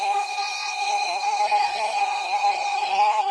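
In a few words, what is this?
announcer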